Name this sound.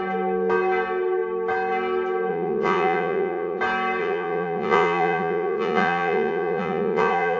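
church bell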